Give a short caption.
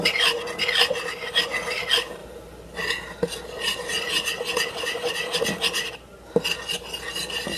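Metal spoon stirring a thick chocolate ganache mixture in a ceramic bowl, scraping steadily against the bowl. It stops briefly several times, and the spoon clinks against the bowl now and then.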